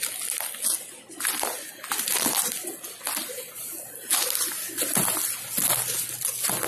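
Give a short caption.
Footsteps crunching on a dry forest floor of pine needles, twigs and lichen.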